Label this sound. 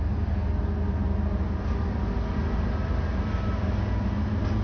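freight train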